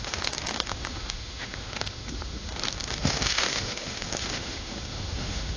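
Irregular crackling and rustling with scattered clicks, swelling into a louder rustle about three and a half seconds in.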